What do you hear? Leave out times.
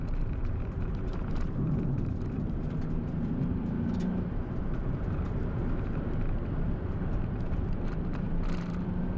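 Nissan 370Z's 3.7-litre V6 heard from inside the cabin, pulling through a winding road with heavy road and tyre noise. The engine note climbs under acceleration several times and drops away each time the throttle is lifted.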